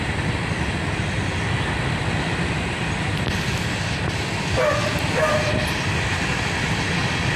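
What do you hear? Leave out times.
Freight train of tank cars rolling past with a steady low rumble.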